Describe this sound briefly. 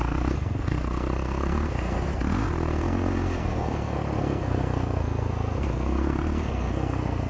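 Yamaha YFZ450R sport quad's single-cylinder four-stroke engine running hard, its pitch rising and falling with the throttle as the rider slows for tight turns and picks up speed again.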